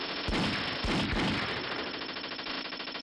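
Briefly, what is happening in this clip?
Automatic gunfire: long, loud bursts of rapid shots, nearly continuous.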